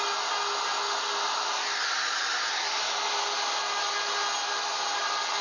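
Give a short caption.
DeWalt DW618 router running steadily, its bit cutting into wood to clear the background of a carved sign: a constant motor whine over the hiss of the cut.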